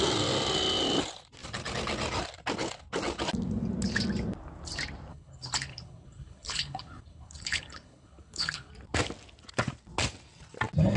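An electric fillet knife runs briefly as it cuts through a bass. Then water splashes and drips as the fillets are rinsed in a steel bowl. Near the end come three sharp axe strikes splitting a log.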